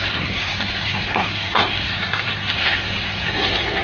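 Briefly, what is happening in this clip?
Chicken legs sizzling steadily as they fry in a nonstick frying pan, being lightly browned, with a few sharp clicks of a spatula against the pan as the pieces are moved.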